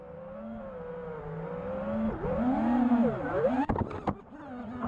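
FPV racing quadcopter's brushless motors and propellers whining, the pitch swooping down and back up twice as the throttle is chopped and punched. About four seconds in, two sharp knocks sound as the quad tumbles.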